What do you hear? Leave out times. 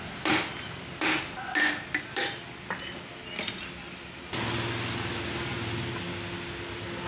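Sharp metallic knocks and clinks of hand tools working on a small electric water pump's metal housing and impeller during disassembly.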